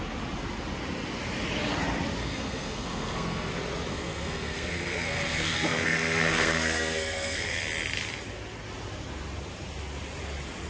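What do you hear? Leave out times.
Road traffic.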